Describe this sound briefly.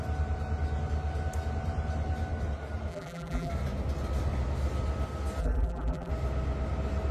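Two EMD GP38-series diesel-electric locomotives, NBSR GP38-3 2319 and GMTX GP38-2 2233, passing at close range behind a boxcar. Their diesel engines give a deep, steady rumble that grows as they come alongside, with wheels running on the rails and a high whine that wavers up and down.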